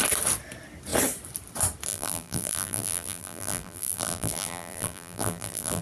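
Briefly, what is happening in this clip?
Sticky slime being squeezed and pulled apart by hand, giving irregular sharp crackling pops and tearing snaps.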